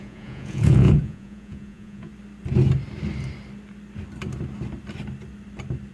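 The plastic pan-and-tilt head of a lightweight tripod being swung by its handle, moving smoothly. Two short movement sounds come about one second and two and a half seconds in, followed by a few faint ticks.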